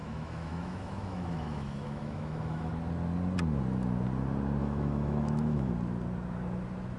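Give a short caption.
An engine running with a low hum.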